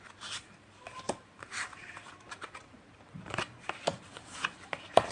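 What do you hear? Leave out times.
Cardstock circles handled and laid out one by one on sheets of scrapbook paper.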